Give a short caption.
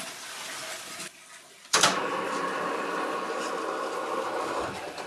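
Water poured in a stream from a bucket into a large bowl of flour, gushing and splashing.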